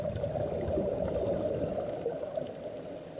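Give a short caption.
Underwater sound of scuba divers breathing through their regulators.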